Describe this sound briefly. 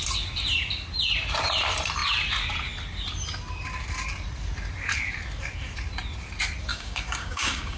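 Dry wooden sticks clattering and knocking as they are handled in a plastic crate and pushed into a wood-fired chulha. The knocks are short and irregular, and come throughout.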